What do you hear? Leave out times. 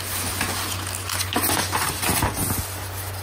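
Paper pages of a folded instruction manual being handled and turned.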